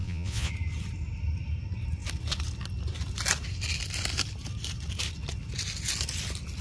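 Dry fallen leaves and twigs crackling and rustling in scattered crunches as monkeys shift about on the leaf litter, busiest in the middle.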